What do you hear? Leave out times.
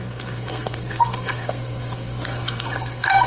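Small metal parts and a screwdriver being handled against the metal body of a vintage Ronson gas lighter during reassembly.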